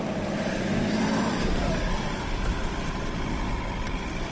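Ineos Grenadier 4x4 crawling up a loose gravel mound, its engine running steadily under load.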